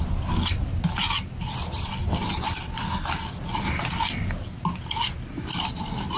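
Steel kitchen knife blade scraped back and forth across the unglazed bottom ring of an upturned ceramic mug coated with toothpaste, in quick repeated strokes about two a second: a dull knife being sharpened.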